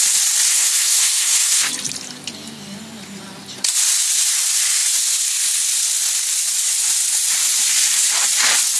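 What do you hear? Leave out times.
Water spray from a hose nozzle hissing steadily against an alloy wheel.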